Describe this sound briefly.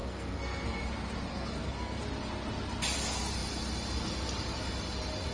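A Hiroshima Electric Railway 3900-series articulated tram stands at a stop with a steady low hum.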